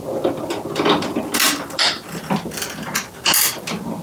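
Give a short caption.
Scattered light clicks and knocks as a Sizzix die-cutting machine is worked, its plastic cutting-plate sandwich being fed through, with a few sharper taps along the way.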